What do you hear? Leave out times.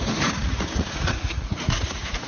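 Footsteps crunching through snow with a loaded plastic sled dragged behind.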